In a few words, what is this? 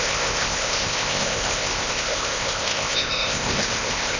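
river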